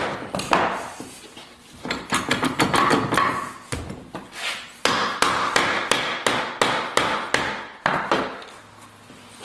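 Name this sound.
mallet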